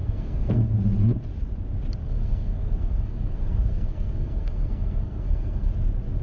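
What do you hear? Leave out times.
Steady low rumble of a car's engine and tyres heard from inside the cabin while driving on a snow-covered road.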